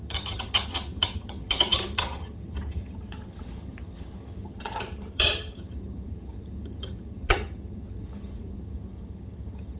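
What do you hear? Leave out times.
Irregular metallic clicks and clinks of a wrench and terminal hardware as battery cable terminals are fitted and tightened on a snowmobile battery.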